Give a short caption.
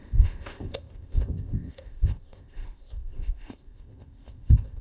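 A Yamaha oil filter being screwed on and snugged strong hand tight: fingers and palm rubbing and scuffing on the metal canister as it turns, with a few dull knocks.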